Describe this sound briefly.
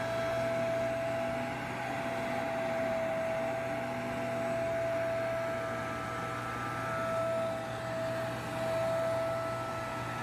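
Bissell PowerClean carpet washer running steadily as it is pushed over carpet: the suction motor's steady whine over the noise of the motorised brush roll and the water being drawn back up.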